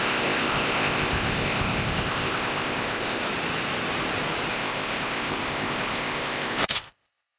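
Waterfall pouring into a plunge pool: a steady rush of falling water that cuts off abruptly with a short click about six and a half seconds in.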